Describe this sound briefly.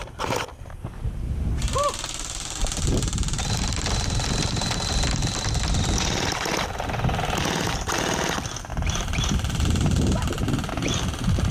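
Gel blasters firing in short bursts.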